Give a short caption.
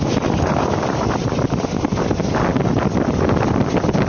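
Wind buffeting the microphone held out of a moving passenger train, over the train's steady running noise on the track. The sound is loud and even, with no clear rhythm of wheel beats.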